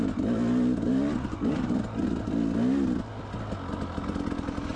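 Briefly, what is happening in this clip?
Motorcycle engine revving up and down as it is ridden, its pitch repeatedly rising and falling, with short dips where the throttle is rolled off, several of them in quick succession late on.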